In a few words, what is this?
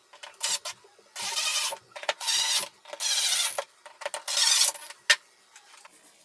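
impact driver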